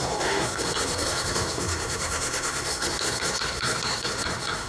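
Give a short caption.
Rusty cast-iron clothes-iron parts scrubbed by hand with a stiff brush, in bursts of quick back-and-forth strokes. Some of the scrubbing is on the wet, rust-covered soleplate.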